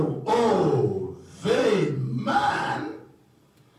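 A man's voice into a handheld microphone: two drawn-out vocal sounds with falling pitch, not recognisable as words, then a short pause near the end.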